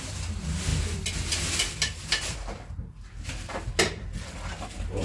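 Metal ladle clinking and scraping against a metal pot and dishes as broth is served, with several sharp clinks, the sharpest about four seconds in, over a steady low hum.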